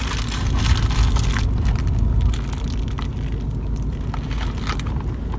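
Paper burger wrapper crinkling in the hand for about two seconds, then fainter chewing with scattered small mouth clicks.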